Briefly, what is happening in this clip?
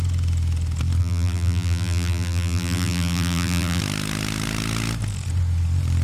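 Kawasaki W800 Street's air-cooled parallel-twin engine through its stock exhaust, pulling under way with its pitch rising and falling as the throttle and gears change. The sound breaks off abruptly several times at edits.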